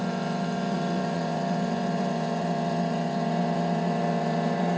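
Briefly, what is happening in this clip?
Desktop five-axis CNC mill running, its spindle and axis stepper motors whining as an end mill chamfers the edge of a bore in an aluminium part while the rotary axes turn.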